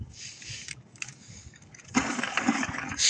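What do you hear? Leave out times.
A folding net trap hauled up out of the sea over a boat's side.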